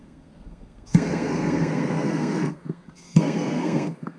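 Handheld Bernzomatic gas torch lit twice: a hiss of flame about a second and a half long, then a shorter one of just under a second. Each starts with a sharp pop and cuts off abruptly.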